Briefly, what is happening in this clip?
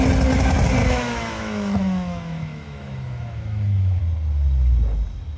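Car engines running and being revved as cars pull away.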